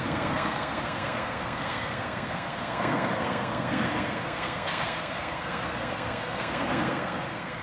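Bowling alley din: the steady rumble of balls rolling down the lanes, with the sharp crash of pins being hit on nearby lanes several times.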